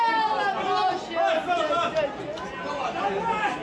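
Men's voices shouting and calling at a football match, several at once, with loud calls near the start and about one and a half seconds in, then quieter chatter.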